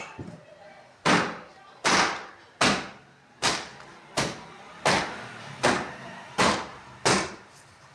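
A dusting cloth slapped against a wooden wardrobe door: nine sharp, evenly spaced slaps about three quarters of a second apart, starting about a second in.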